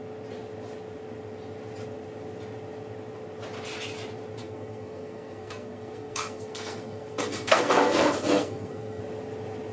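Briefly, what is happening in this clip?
Oven running with a steady hum, with a few faint ticks.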